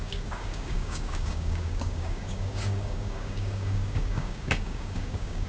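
Cats moving about a fabric cat tunnel on a wooden floor: scattered light ticks, taps and rustles, with one sharper click about four and a half seconds in, over a steady low hum.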